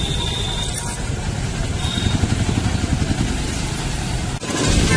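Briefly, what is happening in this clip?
Riding a motorcycle through town traffic: steady wind and engine noise, with short horn honks from traffic.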